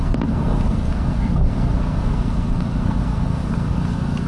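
Booms of a two-shaku (about 60 cm) aerial fireworks shell's burst echoing back: a sharp bang about half a second in, a softer thud about a second later, then a low rumble slowly dying away.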